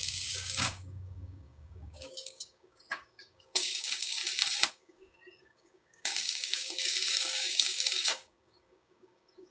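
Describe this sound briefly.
Stick-welding arc crackling as steel angle bar is welded into a frame.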